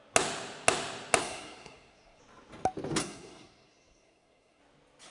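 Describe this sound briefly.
Metal ring door knocker on a front door: a light tap.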